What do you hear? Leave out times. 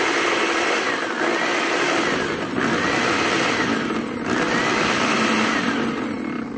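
Countertop blender with a glass jar grinding dried perilla leaves.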